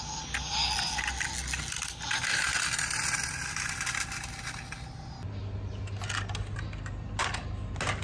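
Toy dump truck's small wheels rolling and rattling over rough stone paving, an irregular gritty run of clicks and scrapes that fades out after about five seconds. Near the end come a few separate sharp clicks of toy vehicles knocking together as they are handled.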